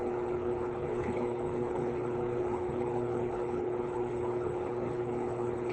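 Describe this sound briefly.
Steady mechanical hum with a fixed low tone.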